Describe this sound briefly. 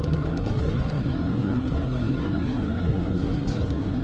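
Steady drone and rumble of a moving vehicle heard from inside.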